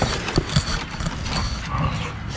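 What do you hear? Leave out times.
Irregular small clicks and knocks of bolts, nuts and washers being handled and threaded into a metal fender-eliminator bracket under a motorcycle's tail, close to the microphone, over a low steady rumble.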